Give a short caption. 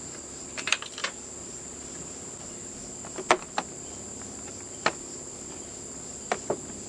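Insects drone steadily at a high pitch. Over it come a scattering of short, sharp clicks and taps from metal tools and parts being handled on a chainsaw.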